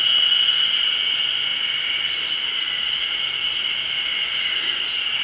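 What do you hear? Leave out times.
Insects droning steadily in an unbroken high-pitched buzz, with a few faint short notes over it.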